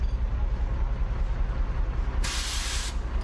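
Heavy tow truck's engine running with a steady low rumble. About two and a half seconds in, a sharp hiss of released air lasts under a second.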